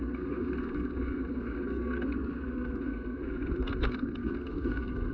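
A small vehicle engine running steadily as it rolls along at low speed, with a brief rattle about three and a half seconds in.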